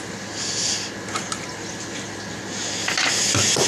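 Soft rustling of items being handled on a workbench, then a quick cluster of sharp hard-plastic clicks and knocks about three seconds in as a plastic primer tray is picked up and moved.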